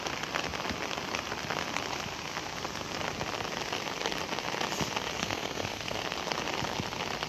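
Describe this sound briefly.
Heavy rain falling steadily on flooded paddy fields: a dense, even hiss of drops hitting standing water.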